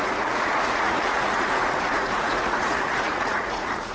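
Audience applauding, a steady spread of clapping that dies away near the end.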